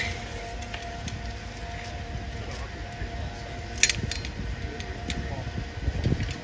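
Outdoor street ambience with a steady mechanical hum held on two even tones over a low rumble, like machinery or an engine running, with a few light clicks, the clearest about three and a half seconds in.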